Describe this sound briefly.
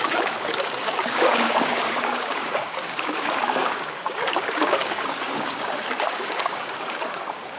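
Small lake waves lapping and washing up a sandy shore.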